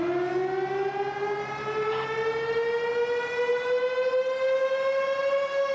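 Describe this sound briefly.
Outdoor tornado warning siren sounding as the fire alarm, calling out the fire company for a medical assist call.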